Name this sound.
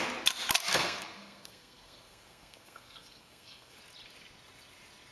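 sewing machine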